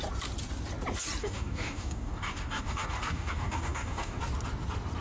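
A large dog panting, with a few faint clicks over a low steady rumble.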